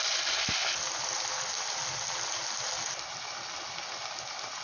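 Grated-potato patties deep-frying in hot oil in a kadhai: a steady, loud sizzle of bubbling oil, which steps down a little about three seconds in.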